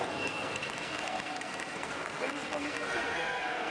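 Arena crowd: many voices calling out and clapping together in a dense, steady din. A thin high steady tone runs through most of it.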